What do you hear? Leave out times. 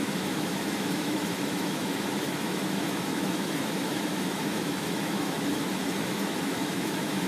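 A steady low mechanical hum.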